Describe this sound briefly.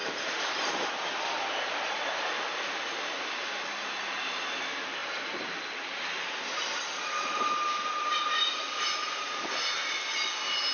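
Intermodal freight train's loaded well cars rolling past, steel wheels clattering on the rail.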